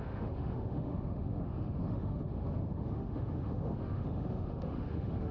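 Steady wind rush and road noise on a motorcycle rider's camera microphone while riding, with the bike's engine buried in the wind.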